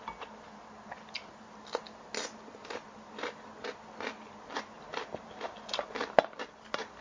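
A person chewing and biting a mouthful of rice and seafood stir-fry close to the microphone: irregular short clicks and crunches several times a second, with one sharper click near the end.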